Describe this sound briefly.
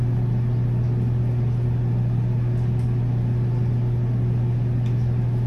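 Steady low hum with a light hiss, unchanging throughout: the room's background noise, with no voice over it.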